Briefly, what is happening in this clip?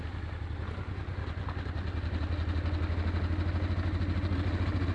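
Honda XRV750 Africa Twin's V-twin engine running steadily at low revs as the motorcycle is ridden.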